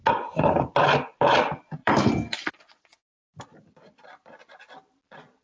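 A spoon rubbed hard along a paper fold to crease it: about six quick scraping strokes in a row, stopping about two and a half seconds in, after which only faint rustles remain.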